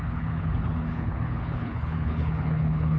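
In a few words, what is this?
machine hum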